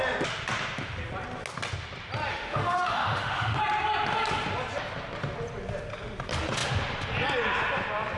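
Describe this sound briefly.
Ball hockey play on a hardwood gym floor: a run of sharp knocks from sticks clacking together and striking the ball, echoing in the hall. Players' voices call out several times, louder at moments through the play.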